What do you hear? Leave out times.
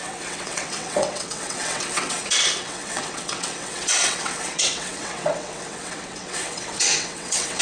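Kitchen knife cutting on a cutting board.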